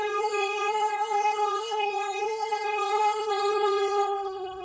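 Vande Bharat Express trainset sounding one long, steady horn blast as it passes close by. Near the end the pitch drops a little and the horn gets quieter as the train goes past.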